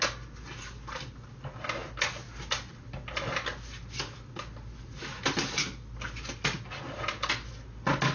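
Cardmaking adhesive being applied to a paper piece: irregular short scratchy rasps and clicks, the loudest a pair near the end.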